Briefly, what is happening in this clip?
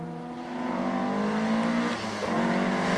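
Historic rally cars at full throttle on a tarmac special stage, engines revving hard and climbing in pitch through one gear after another, with pitch drops as they back off for corners. Several cars pass in turn.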